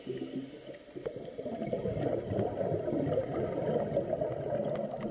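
Scuba regulator breathing picked up underwater: a faint hiss of an inhale early on, then a long exhale of bubbles gurgling out of the regulator's exhaust for several seconds.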